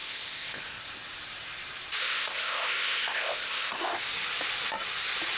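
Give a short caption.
Chunks of meat frying in hot oil in a wide metal pot, sizzling steadily while a metal ladle stirs and scrapes them.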